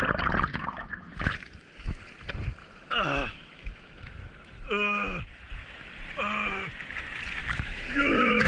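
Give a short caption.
Sea water sloshing, splashing and bubbling against a GoPro camera as it goes under the surface and comes back up in the surf.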